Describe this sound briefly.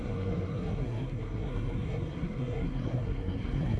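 Claas Lexion combine harvester running at work, heard from inside the cab: a steady low drone with a constant hum.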